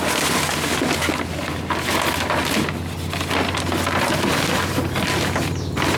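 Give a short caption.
Black plastic sheeting rustling and crinkling in irregular bursts as it is handled and pressed into a wooden planter box as a liner.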